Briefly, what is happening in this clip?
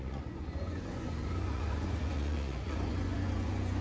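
Motorbike ride heard from the rider's own microphone: engine and road noise under a heavy, uneven low rumble of wind.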